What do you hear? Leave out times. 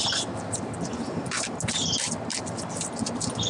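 A deck of oracle cards being shuffled by hand: quiet, scattered soft rustles and clicks of card on card.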